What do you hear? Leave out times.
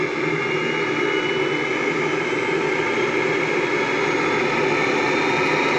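Simjet 3000 model jet turbine starting up.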